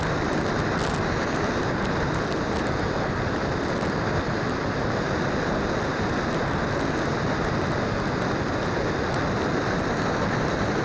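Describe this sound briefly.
Steady rush of air over the onboard camera's microphone on a radio-controlled flying wing in flight, even and unbroken, with no clear motor tone standing out.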